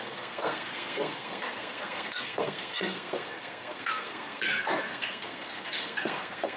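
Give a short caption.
A steel ladle clinking and scraping against a wok and metal bowls in a series of sharp clicks.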